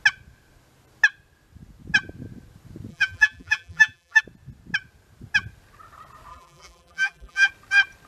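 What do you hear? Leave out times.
Wild turkey yelping.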